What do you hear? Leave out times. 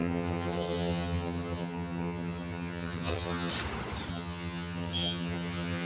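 Steady road traffic noise, a continuous low rumble of vehicles running by.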